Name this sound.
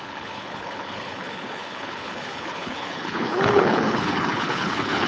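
motorcycle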